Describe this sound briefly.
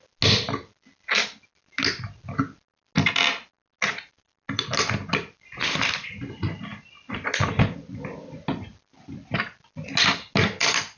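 Plastic Lego bricks clicking and clattering as they are handled and pressed together on a wooden table, in irregular runs of small sharp clicks.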